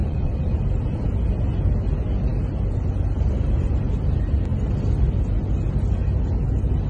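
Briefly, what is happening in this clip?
Steady low rumble heard from inside a vehicle's cabin in a blizzard: engine and road noise mixed with wind buffeting the car.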